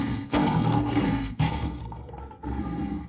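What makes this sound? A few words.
chicken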